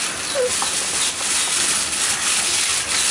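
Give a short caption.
Rustling, crinkling noise of a thin plastic bag worn as a glove while minced pork is pressed into bitter gourd pieces.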